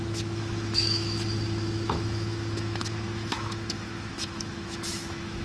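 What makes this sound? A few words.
tennis racket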